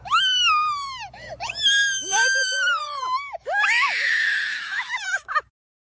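A young boy screaming and wailing in several long, high-pitched cries, the one about four seconds in harsh and rasping, all stopping abruptly near the end. He is crying out in fright after poking a frog.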